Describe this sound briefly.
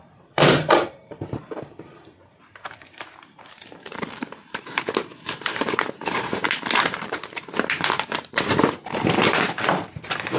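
Plastic vacuum-sealer bag crinkling as it is handled and fed into a Silvercrest vacuum sealer.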